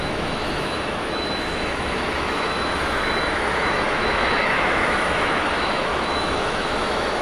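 Jet engines of a Boeing 737-800 (CFM56-7B turbofans) rolling along the runway after landing: a steady jet rush that swells a little around the middle.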